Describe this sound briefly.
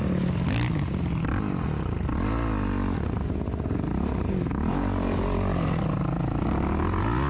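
Yamaha YFZ450R quad's single-cylinder four-stroke engine revving up and down as the throttle is worked, heard close from the onboard camera.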